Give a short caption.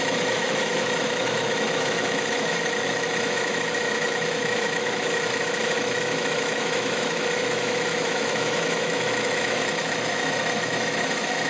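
Penagos UCBE 500 coffee pulper and demucilager running steadily as it strips the pulp and mucilage from coffee cherries: a steady hum over a dense, even mechanical noise.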